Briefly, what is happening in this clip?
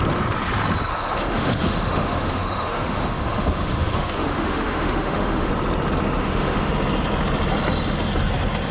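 Car driving, heard from inside the cabin.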